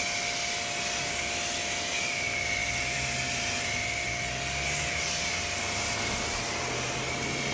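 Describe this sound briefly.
Pressure washer rinsing a car.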